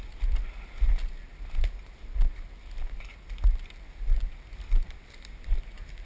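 Footsteps walking through woodland undergrowth at a steady pace of about three steps every two seconds. Each step is a dull thump, with light crackles of leaf litter and twigs.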